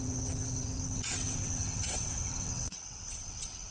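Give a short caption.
Crickets chirring in a steady high-pitched trill, with a few shovel strikes into dirt.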